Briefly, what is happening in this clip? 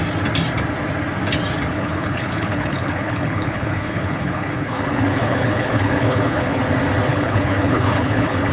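Steady rushing kitchen background noise.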